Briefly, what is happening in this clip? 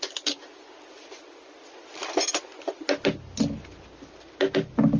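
Painter's canvas drop cloth being folded over a wooden frame, with rustling and light clicks and clatter of handling.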